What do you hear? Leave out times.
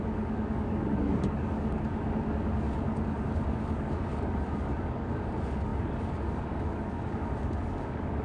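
Steady road noise inside the cab of a 2005 Ford Explorer Sport Trac at highway speed on a wet road: tyre hiss and rumble with a steady drone from the drivetrain.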